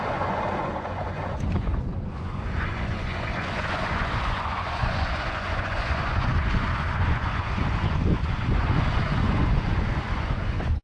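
Bull float being worked over wet concrete, a continuous scraping hiss with a low rumble underneath, which stops abruptly about ten and a half seconds in.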